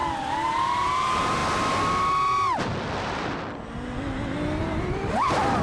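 FPV quadcopter's brushless motors whining with the throttle, over rushing air. The pitch climbs and holds high, drops steeply about halfway through as the throttle is cut, stays low, then shoots up in a sharp punch near the end.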